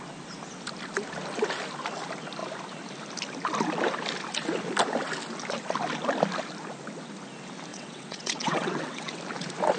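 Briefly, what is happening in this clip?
Kayak paddle strokes in calm water.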